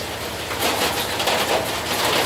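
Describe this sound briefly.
Outdoor ambience under an approaching thunderstorm.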